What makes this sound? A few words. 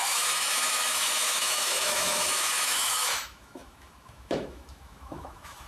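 drill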